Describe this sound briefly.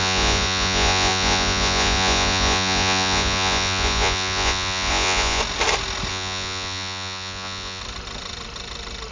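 Audi A3 gearbox and drivetrain running with the engine, heard close up from beneath the transmission casing: a steady mechanical hum and whirr carrying the unusual noise the owner is trying to diagnose.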